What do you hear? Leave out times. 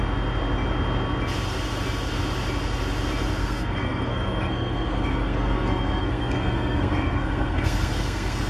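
Diesel-electric freight locomotives led by an EMD GP40-2 rumbling as they move slowly past.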